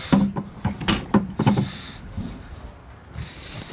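A run of knocks and clunks as a wooden mantel clock is handled and set down and items are rummaged in a plastic storage tote. The knocks come thick in the first two seconds, then grow sparser and quieter.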